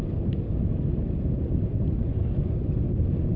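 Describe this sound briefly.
Wind buffeting the microphone of a bicycle-mounted camera while riding along a paved road, with tyre and road rumble.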